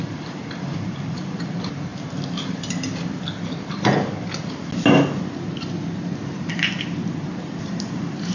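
Two light knocks of small objects being set down on a table and plate, a little before four seconds in and again, louder, about a second later, over a faint steady room hum.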